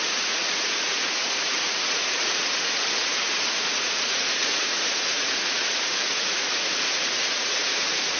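Waterfall rushing: a steady, even hiss of falling water that does not change.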